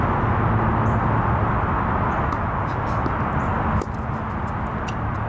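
Steady outdoor background rush with a faint low hum, dotted with light clicks and taps from tennis play on a hard court; the rush drops abruptly about three and a half seconds in.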